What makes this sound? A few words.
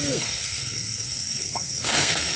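wading splashes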